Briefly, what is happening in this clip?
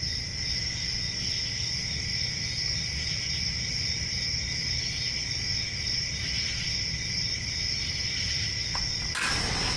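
Steady chorus of crickets chirping at night.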